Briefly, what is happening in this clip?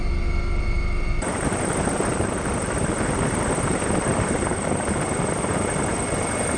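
Helicopter rotor and engine noise heard from aboard the aircraft.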